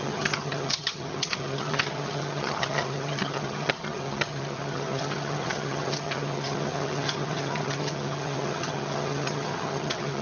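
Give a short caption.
Kitchen scissors snipping and cracking through cooked king crab shell, many irregular sharp clicks, over a steady background hum.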